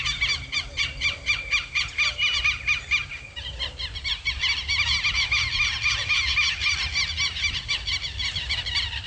Brazilian bird - Gralha, recorded in Recanto da Saudade, in São Joaquim, Santa Catarina, Brasil.